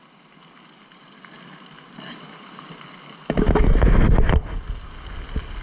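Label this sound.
microphone buffeting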